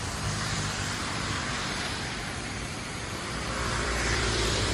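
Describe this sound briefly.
Road traffic passing on a city street.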